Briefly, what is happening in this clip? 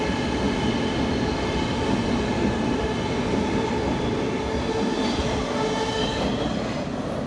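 Stockholm metro train of the older blue Cx stock pulling out of an underground station. Its traction motors give a whine that rises steadily in pitch as it accelerates, over a growing rumble of wheels on rail as the cars pass.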